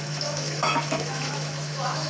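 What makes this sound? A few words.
frying food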